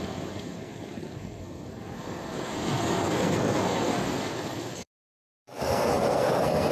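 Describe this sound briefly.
Small ocean waves breaking and washing up a sandy beach.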